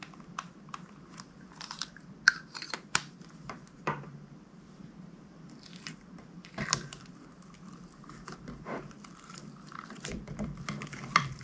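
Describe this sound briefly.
Hands working slime.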